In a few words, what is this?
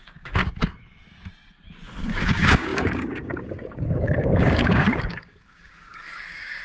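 water sloshing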